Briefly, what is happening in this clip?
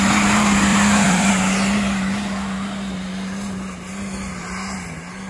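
Off-road 4x4 engines labouring and revving on a steep loose-rock climb, a short-wheelbase Toyota Land Cruiser first, with a dense gritty noise of tyres working over loose stones.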